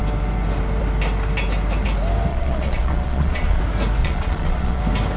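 Pumpkin harvesting machine running steadily with its conveyor, a low rumble under a steady hum. Irregular sharp knocks come from pumpkins being thrown onto the conveyor and knocking against it and each other.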